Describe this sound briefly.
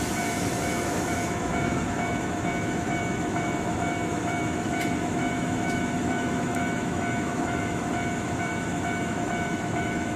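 Kintetsu electric train standing at a platform, its onboard equipment giving a steady hum with a few held tones.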